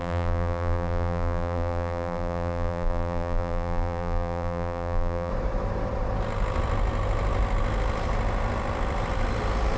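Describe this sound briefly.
Skoda Octavia 1.9 TDI's four-cylinder turbodiesel engine running while the car drives along, mixed with steady tyre and road noise. It is picked up from outside the driver's window. The engine's note drifts slowly lower at times.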